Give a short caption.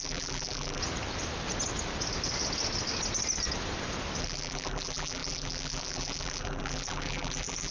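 Fledgling blackbird's begging calls.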